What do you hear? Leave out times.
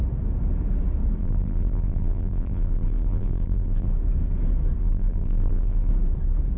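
Vehicle driving: a steady low rumble of engine and road noise.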